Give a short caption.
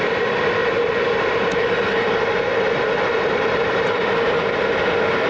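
Two coupled 060-EA (LE 5100 kW) electric freight locomotives moving slowly past, giving a steady electric whine that grows gradually louder as they come closer.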